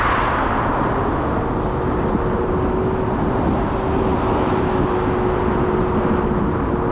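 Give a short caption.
Car driving on the road: steady tyre and engine noise.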